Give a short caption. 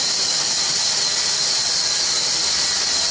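Sawmill vertical band saw running and cutting through a large log, a loud steady machine noise with a strong high hiss.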